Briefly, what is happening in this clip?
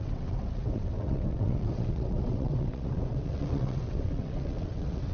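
Heavy rain pelting a vehicle's roof and windshield, heard from inside the cabin as a dense steady hiss over a deep continuous rumble.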